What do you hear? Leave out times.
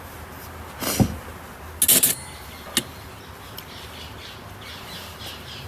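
A fork pressing a pastry lid down around the rim of a ceramic casserole dish.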